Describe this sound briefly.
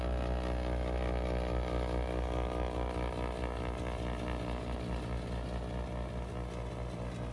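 Case IH MX100C tractor's diesel engine running steadily at working revs while driving a PTO snowblower that is throwing snow.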